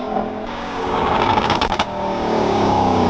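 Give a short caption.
Mercedes-AMG G63's tuned 5.5-litre twin-turbo V8 accelerating hard through a full Quicksilver exhaust. Its pitch climbs through each gear and drops back at each shift.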